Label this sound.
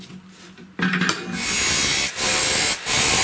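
power tool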